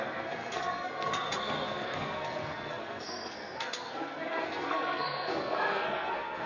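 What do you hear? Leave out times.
A basketball bouncing on a hardwood gym floor amid echoing crowd chatter in a large gym, with a few brief high squeaks.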